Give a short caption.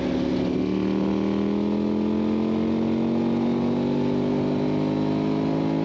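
Sport quad's swapped-in KTM Duke 790 parallel-twin engine under way.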